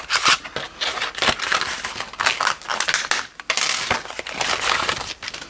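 Clear plastic die packaging crinkling and rustling in the hands as thin metal cutting dies are taken out of it, with irregular sharp clicks; the sharpest click comes near the end.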